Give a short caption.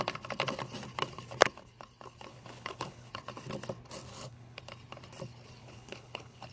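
A stirrer clicking and scraping against the sides of a plastic bowl as glue, water and baking soda are mixed.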